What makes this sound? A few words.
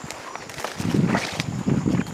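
insects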